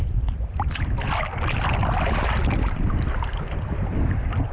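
Wind rumbling on the microphone, with seawater sloshing and splashing close to it, loudest about two seconds in.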